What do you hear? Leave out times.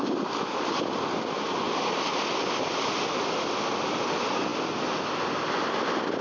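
Ocean surf washing onto a beach: a steady rushing noise.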